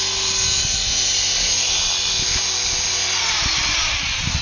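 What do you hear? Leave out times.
T-Rex 450 Pro electric RC helicopter in a low hover: the steady high whine of its brushless motor and gears with the rotor's buzz.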